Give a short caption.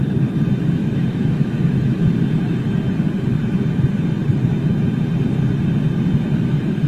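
Airliner cabin noise during the landing approach: a steady drone of engines and airflow, with a few faint steady higher tones over it.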